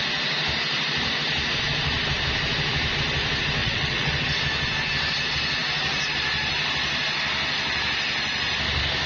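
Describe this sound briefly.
Bandsaw mill running steadily, its band blade sawing lengthwise through a log.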